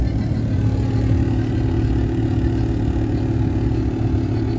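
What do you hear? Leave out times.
Steady low engine hum heard from inside a car, holding at one even pitch throughout.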